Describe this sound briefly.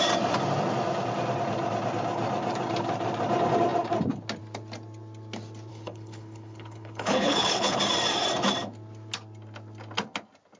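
A 1965 OMC 90 hp boat engine being started with the key.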